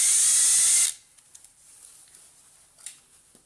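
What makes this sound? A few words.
impact driver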